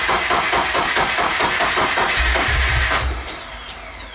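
Starter motor cranking the twin-turbo flat-four engine of a long-stored car, with a rapid even beat. It cuts off about three seconds in without the engine catching, and the sound dies away.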